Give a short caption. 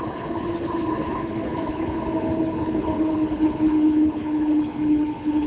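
Mumbai suburban EMU local train running past.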